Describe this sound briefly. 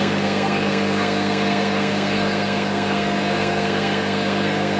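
Steady hum of running aquarium equipment, with the fine fizz of air bubbles rising from airstones and a bubble curtain.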